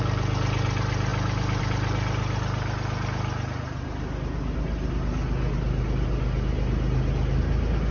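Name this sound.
tractor engine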